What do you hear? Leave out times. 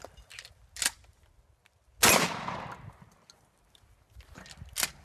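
Benelli M2 semi-automatic shotgun fired in quick strings.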